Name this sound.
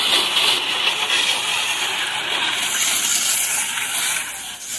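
pressure washer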